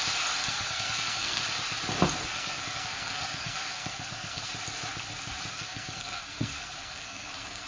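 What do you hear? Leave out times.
Spice paste with whisked yogurt sizzling in oil in a non-stick kadai while it is stirred and fried down until the oil separates. A steady sizzle.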